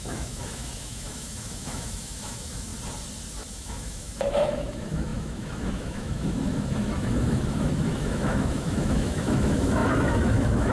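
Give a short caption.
Small steam tank locomotive hissing steam, with scattered metallic knocks.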